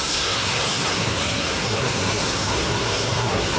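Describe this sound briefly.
Jet airliner's engines growing louder as it comes closer.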